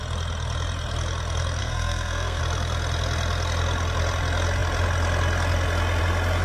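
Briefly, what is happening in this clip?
Kubota M6040 tractor's diesel engine working under load as it pulls a disc plow through stony soil.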